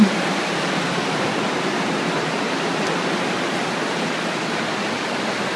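Steady rushing of a whitewater mountain river, an even roar of water over rocks. A brief low blip sounds about a third of half a second in.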